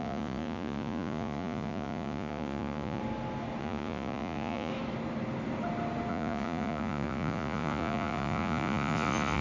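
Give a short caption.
KRL KfW Commuter Line electric train pulling away from the station and drawing closer.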